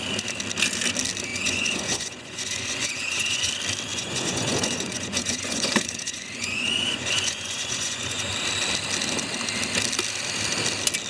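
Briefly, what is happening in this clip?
Tamiya F101 radio-controlled F1 car's electric motor and gears whining, rising and falling in pitch as the car speeds up and slows, over tyre and road noise.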